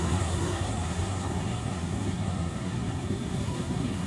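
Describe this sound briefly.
Maxxi Bimo NDR 102L rice combine harvester's engine running steadily under load as it harvests.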